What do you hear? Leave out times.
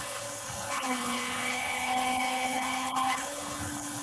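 CNC router spindle with a 6 mm four-flute end mill milling a full-width slot in an aluminium (AlCuPb) block.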